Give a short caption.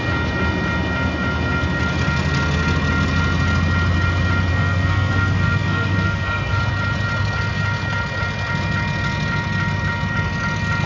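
Level crossing bells ringing steadily while a Tasrail TR class diesel-electric locomotive approaches and passes with its freight train.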